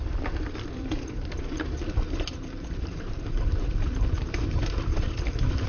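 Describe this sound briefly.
Mountain bike being ridden over rough, rocky trail: a steady low rumble on the microphone, broken by frequent clicks and rattles as the bike jolts over the ground.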